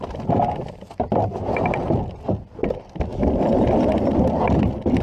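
Irregular wooden knocks and clunks against a canoe hull as it is paddled and poled, over a rushing noise that grows louder in the second half.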